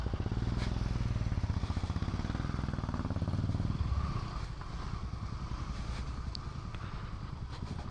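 KTM Duke 200's single-cylinder engine under the rider, pulling hard for about four seconds, then easing off to a lighter, quieter run.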